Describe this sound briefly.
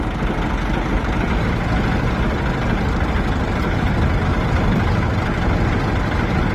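Massey Ferguson 260 tractor's three-cylinder diesel engine running steadily as the tractor pulls a trailer. It gets louder as the tractor comes close.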